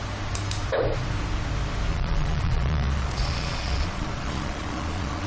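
Steady low rumble of background noise, with one short sharp click about a second in.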